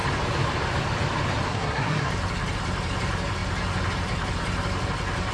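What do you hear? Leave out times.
Truck engine running, loud and steady.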